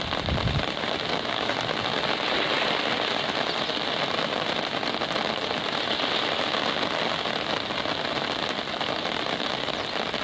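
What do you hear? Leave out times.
Steady rain falling, a dense hiss made of many small drop ticks.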